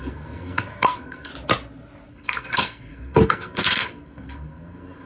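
Small makeup items being handled: a string of sharp clicks and knocks of hard plastic pieces being picked up and set down. The loudest knock comes about three seconds in and is followed by a short rustle.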